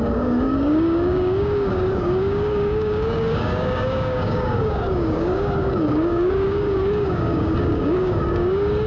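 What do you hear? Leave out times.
Non-wing micro sprint race car's 600cc motorcycle engine at racing speed, heard close from an onboard camera, its pitch climbing and falling again and again as the throttle is worked around the dirt oval.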